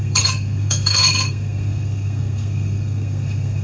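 A spoon clinking against a small bowl three times within the first second and a half, as a salad dressing is mixed, over a steady low hum.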